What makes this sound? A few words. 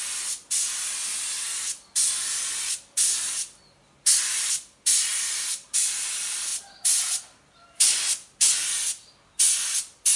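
spray gun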